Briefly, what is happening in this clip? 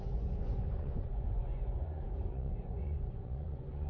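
A sportfishing boat's engines running steadily under way: a continuous low drone with a steady hum above it.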